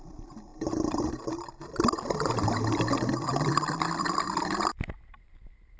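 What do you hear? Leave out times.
Muffled water sloshing and bubbling picked up by a camera in a waterproof housing held underwater.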